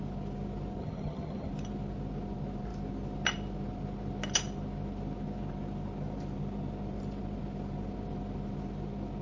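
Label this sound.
sound effect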